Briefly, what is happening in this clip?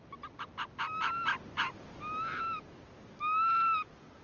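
Arctic fox calling: a handful of drawn-out, arching high yelps.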